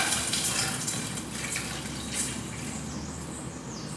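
Water pouring from a stainless steel kettle into a small pot on the stove, the sound of the stream growing gradually quieter.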